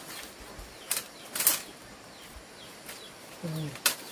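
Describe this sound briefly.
Split bamboo strips clattering and clacking against each other as they are woven by hand into a mat. The sharp clicks come scattered.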